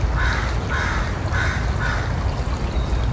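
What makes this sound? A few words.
bird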